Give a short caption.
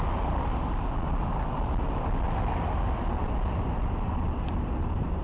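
Road traffic, cars and buses running past as a loud, steady rumble.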